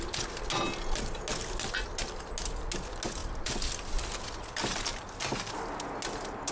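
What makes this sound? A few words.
blowtorch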